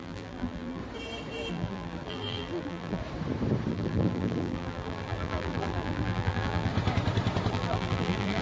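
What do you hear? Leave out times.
A vehicle engine running, with voices in the background.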